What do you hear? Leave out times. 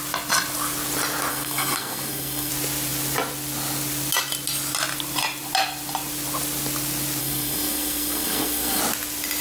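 Table knife and fork scraping and clinking on a plate while cutting a piece of frittata, in scattered short clicks and scrapes.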